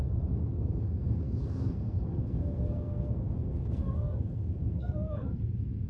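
A steady low rumble, with several short falling animal calls, one after another in the second half.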